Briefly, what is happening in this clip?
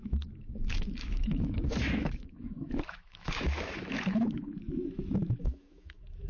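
Muffled underwater sound of water churning and bubbling around a GoPro Hero4's waterproof housing, a heavy low rumble that surges unevenly with the swimmer's movements. Several sharper splashes and clicks cut through it.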